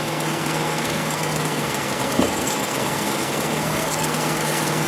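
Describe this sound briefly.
Iseki Japan 4075 combine harvester running as it cuts and threshes rice, its diesel engine a steady hum with a higher whine above it, growing steadily louder as the machine approaches.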